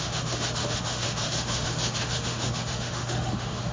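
A wipe rubbed quickly back and forth across a metal nail-stamping plate, a faint, rapid swishing of about ten strokes a second.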